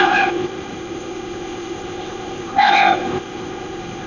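Whiteboard marker squeaking on the board during writing: a faint, high squeal that trails off in the first half second, then a short squeak about three seconds in that drops in pitch. A faint steady hum runs underneath.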